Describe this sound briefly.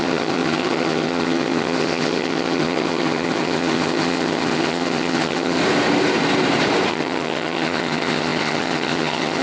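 Seibu 20000-series electric train pulling out of the platform.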